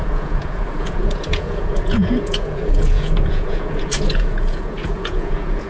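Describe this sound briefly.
A person chewing and biting food close to the microphone, with many small wet clicks and crunches, and light taps of food being handled on a tray.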